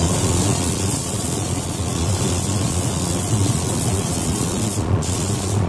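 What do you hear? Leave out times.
Compressed-air paint spray gun hissing steadily as paint is sprayed. The hiss cuts out briefly several times as the trigger is let go between passes, over a steady low drone.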